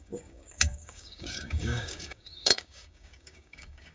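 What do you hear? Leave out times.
Socket ratchet clicking and sharp metal clinks as the front brake caliper bolts are undone.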